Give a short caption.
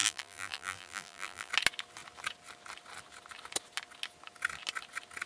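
Bench chisel paring the leftover stub off the centre of a wooden bowl's bottom by hand.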